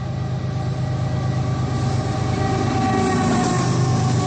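Union Pacific diesel freight locomotives passing close by, engines running with a steady low rumble and a steady pitched whine above it, getting louder as the lead unit comes alongside.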